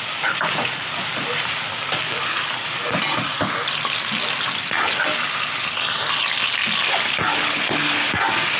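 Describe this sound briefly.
Chicken pieces frying in hot oil in a metal wok, a steady sizzle, while a metal spatula stirs them, scraping and clacking against the wok.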